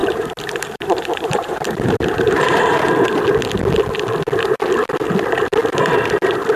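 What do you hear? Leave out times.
Muffled underwater noise picked up by a camera held underwater over a coral reef.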